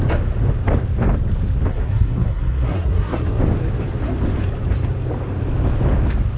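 Wind buffeting the microphone on a fishing boat at sea, a steady low rumble over the sound of the water, with short sharp sounds scattered through it.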